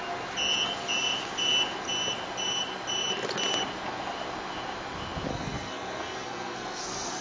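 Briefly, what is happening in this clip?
Transperth B-series electric multiple unit at a station.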